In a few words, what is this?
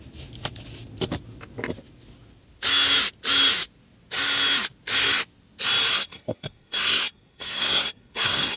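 cordless drill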